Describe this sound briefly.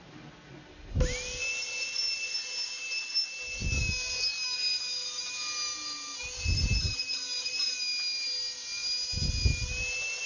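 Compact trim router running at full speed with a steady high whine as its bit cuts into wood, guided along a sliding-rail jig.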